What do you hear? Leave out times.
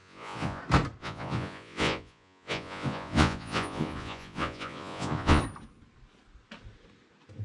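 Metal drawers of a Craftsman tool chest being slid open and pushed shut one after another, a series of sharp clunks and clicks with rustling between.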